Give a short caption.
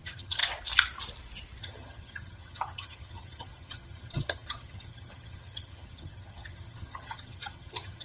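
A mini pig chewing, with soft irregular crunching and clicking over a low steady hum.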